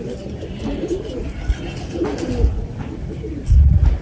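Domestic pigeons cooing faintly, with a loud low thump just before the end.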